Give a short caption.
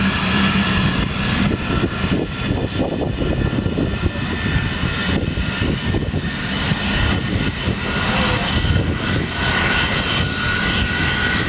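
English Electric Lightning's Rolls-Royce Avon turbojets running up after a scramble start.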